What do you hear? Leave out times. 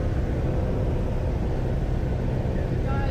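Small high-wing propeller airplane's engine and propeller droning steadily, heard from inside the cabin in flight, with wind noise on the microphone.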